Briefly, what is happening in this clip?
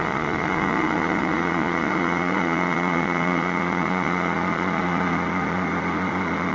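AKT TT 250 Adventour motorcycle's single-cylinder engine running under way at a steady cruise, with a steady hiss of wind and road noise.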